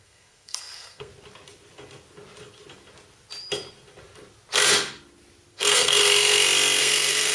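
Cordless impact wrench on the radius rod mounting bolts: a few short trigger pulls, then a long steady run of hammering over the last two seconds.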